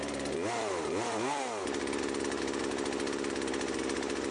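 Craftsman 40cc two-stroke chainsaw engine idling steadily, revved up and back down twice about half a second in, then settling back to idle. The idle is being adjusted because the chain creeps at idle without the trigger pressed.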